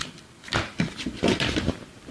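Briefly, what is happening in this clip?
Rustling and crinkling handling noise with scattered light clicks and knocks.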